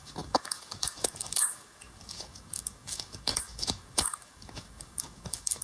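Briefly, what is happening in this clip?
Wrapping being peeled and torn off a Zuru 5 Surprise capsule ball in repeated bursts of ripping and crinkling, after a few scattered light clicks and taps from handling the ball.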